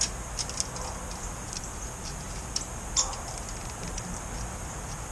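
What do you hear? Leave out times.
Birds pecking seed at a feeder close to the microphone: irregular small, sharp clicks over a steady low outdoor rumble.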